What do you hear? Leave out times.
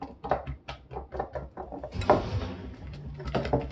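Glue slime, freshly dosed with activator, being stirred and kneaded by hand in a ceramic mixing bowl.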